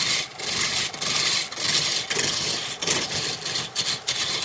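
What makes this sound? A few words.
wood lathe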